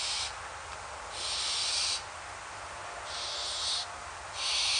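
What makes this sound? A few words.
barn owl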